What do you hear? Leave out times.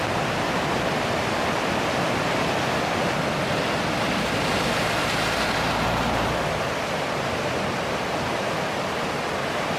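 Steady rushing of a river in spate, its floodwater running loud and unbroken.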